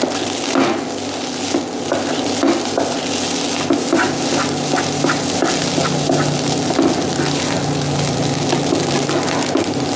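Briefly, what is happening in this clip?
Wooden spatula stirring and turning fried rice in a nonstick frying pan over a steady sizzle, with irregular taps and scrapes of the spatula against the pan.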